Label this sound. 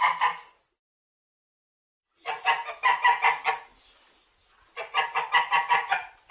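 goose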